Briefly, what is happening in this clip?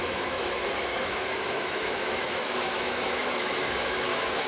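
Handheld hair dryer running steadily, a continuous rush of air as it is worked through a woman's hair.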